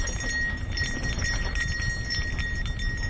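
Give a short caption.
Santa Cruz Nomad full-suspension mountain bike descending a dry dirt trail at speed: tyres crunching over dirt and small rocks, with continuous rattling and clattering from the bike as it bounces along. Heavy wind rumble on the camera microphone runs underneath.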